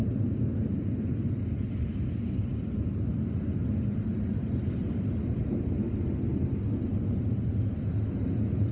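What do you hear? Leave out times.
Automatic car wash tunnel machinery heard from inside the car's cabin.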